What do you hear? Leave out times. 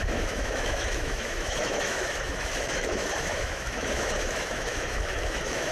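Wind rushing and buffeting the microphone in gusts, with cedar branches rustling as they are handled and stacked.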